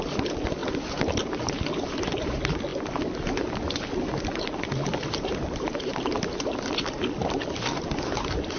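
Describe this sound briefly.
A steady low rumbling noise with frequent short crackles and clicks scattered through it.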